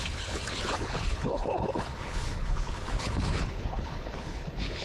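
Wind rumbling on the microphone over the rush of a shallow stream, with a short cluster of knocks about one and a half seconds in and one more sharp knock about three and a half seconds in.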